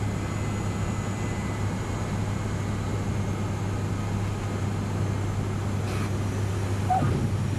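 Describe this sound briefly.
Cabin sound of a de Havilland Canada Twin Otter DHC-6-300's Pratt & Whitney PT6A turboprop engines and propellers, a steady drone on the approach.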